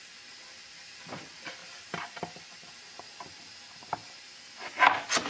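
Plywood panels handled on a workbench: a few light knocks and taps as a panel is picked up and set down, then a louder scrape of plywood sliding over plywood near the end as it is pushed into place.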